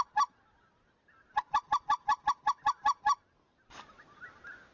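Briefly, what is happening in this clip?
Goose honks in quick, evenly spaced runs on one unchanging pitch: a single honk, a pair.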